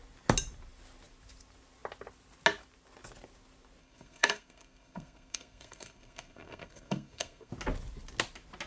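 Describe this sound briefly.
Handling sounds: a few sharp plastic knocks and clacks.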